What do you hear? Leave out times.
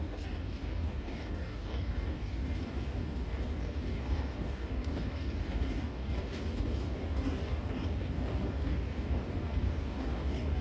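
Freight train of flat wagons loaded with rails pulling out and rolling past, its wheels clacking over the track.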